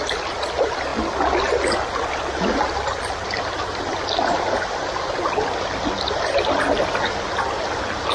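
River water running and gurgling over a shallow riffle: a steady rush with many small irregular splashes and gurgles.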